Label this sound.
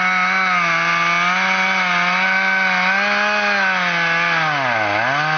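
chainsaw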